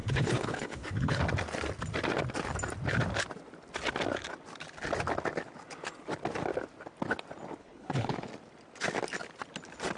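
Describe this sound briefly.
Boots crunching in snow with trekking poles planted, in a steady walking rhythm of footsteps.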